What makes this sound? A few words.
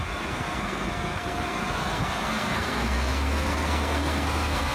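truck engine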